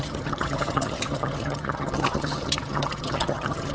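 Thickened garlic butter sauce bubbling in a pan at a simmer: a steady bubbling with many small irregular pops.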